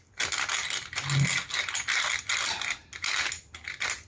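Black pepper being dispensed over a bowl of ground meat: a quick, irregular run of short, dry, crunchy rattles.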